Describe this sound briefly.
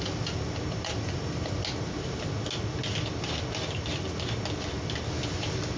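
Scattered light clicks and ticks, irregularly spaced, of screws being driven with a screwdriver into an LCD monitor's metal chassis and circuit boards. A steady low hum runs underneath.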